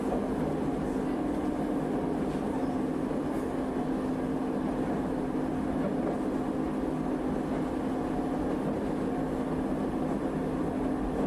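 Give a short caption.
Electric train running along the track with a steady hum and rumble.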